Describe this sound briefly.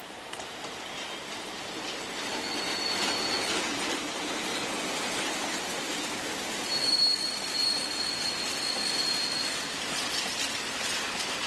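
RENFE 321-series diesel locomotive hauling a grain train of hopper wagons past at close range.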